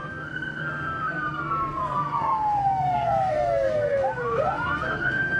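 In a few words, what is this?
siren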